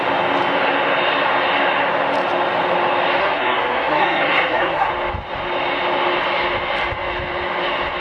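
Jet engines of a four-engine airliner running, a steady loud rushing noise with two steady hum tones under it. A deeper low rumble joins about five seconds in.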